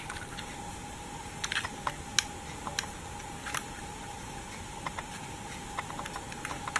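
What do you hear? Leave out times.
Light, irregular clicks and taps of a Siku articulated toy bus being handled and turned over in the hand.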